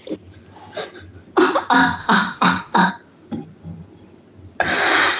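A woman laughing in five quick, loud bursts, then a breathy exhale about a second long.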